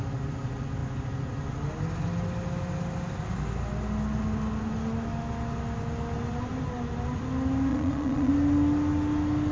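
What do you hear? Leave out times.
Truck crane's diesel engine speeding up under hydraulic load as the first telescopic boom section extends.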